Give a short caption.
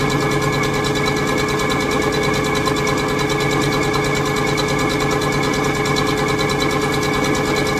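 Electric sewing machine running steadily, stitching a long seam without stopping.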